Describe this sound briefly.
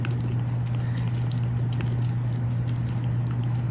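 A steady low hum with faint, scattered small ticks and rustles.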